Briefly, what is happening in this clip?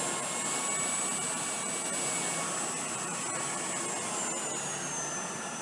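Tineco PURE ONE S11 cordless vacuum running with its mini motorized brush tool on carpet, a steady motor rush with a whine.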